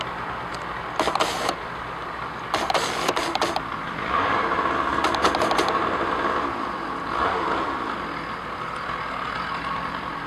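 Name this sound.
camera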